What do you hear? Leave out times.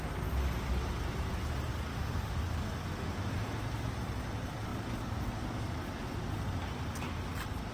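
Road traffic.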